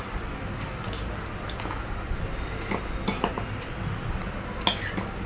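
A few faint, scattered clinks of a metal spoon against a steel bowl over quiet room tone.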